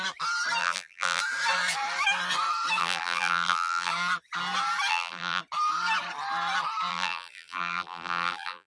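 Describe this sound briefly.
A flock of domestic geese honking continuously, many loud calls overlapping with hardly a pause. The geese are agitated, calling with necks stretched low in defence of their goslings.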